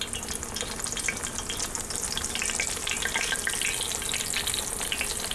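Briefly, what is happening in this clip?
Fry bread dough frying in shallow hot canola oil in a cast-iron skillet.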